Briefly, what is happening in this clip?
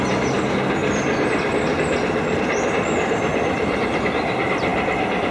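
Train of passenger coaches rolling past, wheels clicking over the rail joints, with a steady low engine rumble from the diesel locomotive on the rear.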